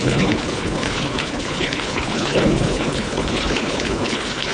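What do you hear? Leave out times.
Steady heavy rain pouring off a roof, with thunder rumbling.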